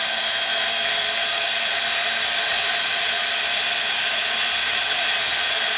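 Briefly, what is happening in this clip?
Derbi X-Treme motorcycle engine running steadily under way, a whine whose pitch creeps slightly higher as the bike gathers speed.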